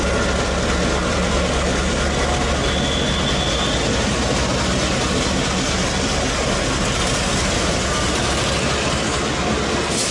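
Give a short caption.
Two stationary Taiwan Railway E200-series electric locomotives running, a steady mechanical hum and rush of noise.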